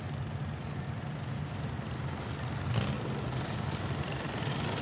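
Engines of compact demolition-derby cars running as they roll onto the dirt track, a steady low rumble that grows slightly louder toward the end. A brief sharp hiss cuts through about three seconds in.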